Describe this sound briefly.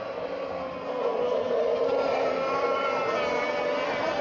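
Radio-controlled racing boat running flat out.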